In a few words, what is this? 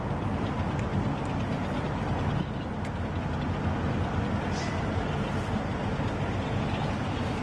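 diesel locomotive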